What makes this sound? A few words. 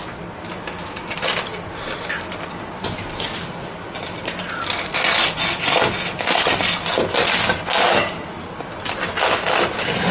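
bread knife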